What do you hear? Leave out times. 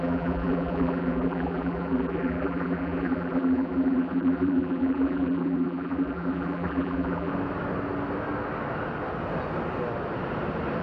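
Boeing 787's Rolls-Royce Trent 1000 jet engines running as the airliner taxis.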